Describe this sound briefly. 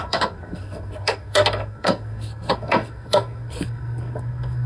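Socket ratchet clicking in short, irregular runs of sharp clicks as a hood hinge bolt is driven in and tightened.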